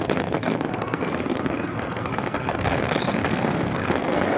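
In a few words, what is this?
fireworks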